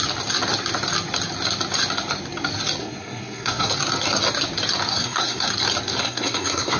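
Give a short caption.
Metal spoon stirring sauce in a glass bowl, clinking and scraping against the glass in a quick, continuous run of small clicks.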